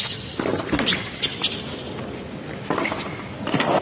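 Tennis rally on a hard court: sharp hits of rackets on the ball at irregular intervals, with the players' footwork on the court between strokes.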